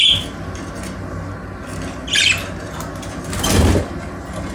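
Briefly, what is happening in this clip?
Pet budgerigars chirping in their cage.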